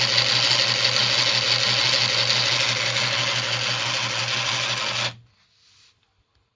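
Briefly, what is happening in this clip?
Small fischertechnik electric gear motor running steadily as it turns a plastic reversing spindle.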